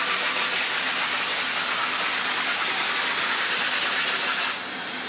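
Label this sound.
vacuum cleaner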